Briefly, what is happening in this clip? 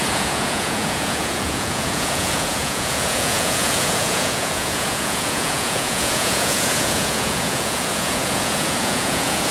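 Gulf of Mexico surf breaking and washing up onto a sandy beach: a steady rushing hiss that swells and eases a little from wave to wave.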